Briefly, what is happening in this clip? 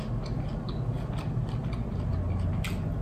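A person chewing a mouthful of toasted sourdough topped with salad and cheese, with moist chewing and a few sharp crunches.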